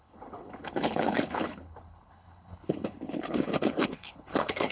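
Wooden toy trains scraping and clicking on a wooden track as they are handled and pushed along, in three short bouts.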